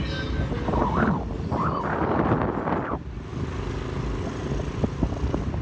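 Motorcycle engine running steadily while riding in traffic, with wind noise on the microphone. A louder rush of noise swells and fades between about one and three seconds in.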